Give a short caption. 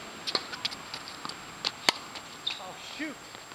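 Tennis being played on an outdoor hard court: the sharp pops of racket strings striking the ball and the ball bouncing on the court, irregular and at times several in quick succession, with scuffing footsteps of the players.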